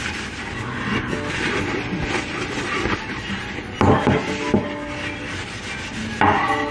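Paper towel rubbing over a wooden chopping board, followed by a handful of hard knocks in two clusters, about three and a half seconds in and again near the end, as the board is set down on the counter and glass jars and bottles are placed on it.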